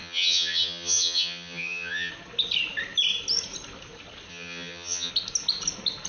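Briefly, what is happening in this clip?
Caged chestnut-capped thrush (anis kembang) singing a long, nearly unbroken run of quick, varied high chirps and whistled phrases.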